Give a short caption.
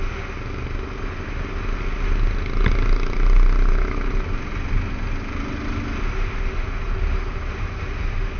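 Kawasaki KLR 650's single-cylinder four-stroke engine running steadily at riding speed on a dirt road, heard from the rider's seat over a heavy, gusty rumble of wind on the microphone.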